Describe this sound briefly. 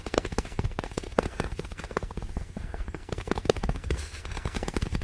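Very fast fingertip and fingernail tapping on a small dark handheld object held close to the microphone: a dense, continuous rattle of taps with a low handling rumble underneath.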